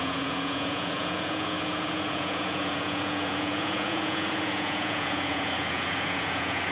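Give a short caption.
Diesel engine of a loaded Hino 500 dump truck pulling steadily up a steep gravel climb, with a Mitsubishi Fuso truck's engine coming up behind. It is one continuous drone that rises slightly in pitch and grows a little louder in the later part.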